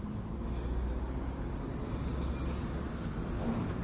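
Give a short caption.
Road traffic.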